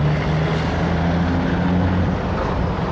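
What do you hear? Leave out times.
Vintage diesel trucks driving past one after another, each engine swelling in loudness as it nears and passes.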